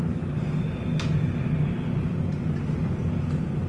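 Steady low hum of a small cabin room, with a single light click about a second in.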